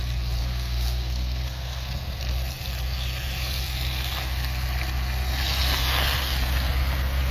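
Tomato-tinted liquid poured into a hot clay tagine of fish meatballs, hissing and sizzling most strongly from about three and a half to six and a half seconds in, over a steady low rumble from the burner flame beneath.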